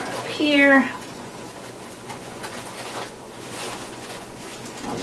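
A short voiced call about half a second in, falling slightly in pitch, with a softer one near the end, over faint handling noise.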